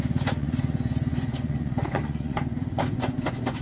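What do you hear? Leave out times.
Hard plastic chainsaw parts being scraped and knocked with a small tool in a tub of dirty liquid, giving scattered clicks and taps. A steady low engine-like hum runs underneath.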